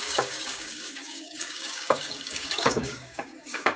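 Water pouring into a large aluminium cooking pot, a steady splashing rush as the pot fills, which fades out about halfway through. A few sharp clicks follow as the flow stops.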